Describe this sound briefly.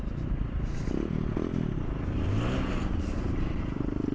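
Small 100 cc single-cylinder motorcycle engine running as it is ridden.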